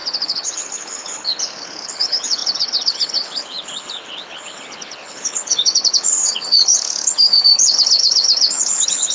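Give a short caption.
Several small songbirds singing together: fast high trills and quick chirping notes overlapping without a break, over a faint steady hiss.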